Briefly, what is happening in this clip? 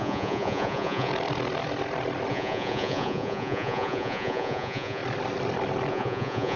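Helicopter hovering close by, its rotor and engine making a steady, unbroken drone.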